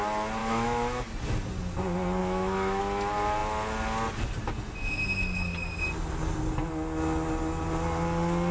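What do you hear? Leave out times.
Turbocharged twin-rotor rotary engine of a Mazda RX-7 FD3S race car, heard from inside the cabin, accelerating hard out of a slow corner.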